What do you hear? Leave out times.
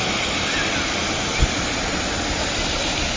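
Steady rushing of a waterfall and the stream below it over rocks.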